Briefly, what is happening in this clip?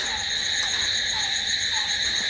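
Night chorus of crickets: a steady, unbroken high trilling at several pitches. Under it, a lower short falling call repeats at a steady pace.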